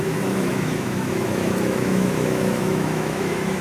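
Steady low drone of a running machine: a low hum with a second, higher hum above it, wavering slightly in strength.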